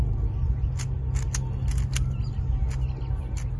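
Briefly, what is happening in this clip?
Rubik's cube being turned by hand: quick irregular plastic clicks in runs throughout.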